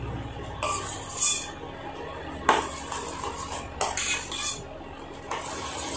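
Steel spoon stirring and scraping round the bottom of a stainless steel pan of milk thickening with cornflour, in irregular strokes. The pan is stirred constantly so the thickening milk does not stick to the bottom and burn.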